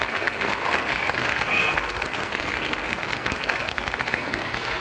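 Studio audience applauding, a dense patter of many hands clapping that thins out toward the end.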